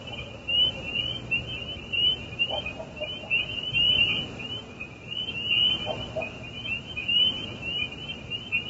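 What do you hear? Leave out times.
Night chorus of crickets and frogs: a dense, steady stream of high chirps.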